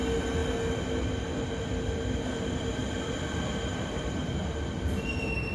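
A train moving over the rails with its wheels squealing: several steady ringing tones over a low rumble, changing near the end to a single higher squeal.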